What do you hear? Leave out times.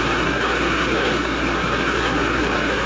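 Same Explorer 90 tractor's diesel engine running steadily under load while it pulls a five-shank subsoiler through the ground, growing gradually louder as the tractor comes closer.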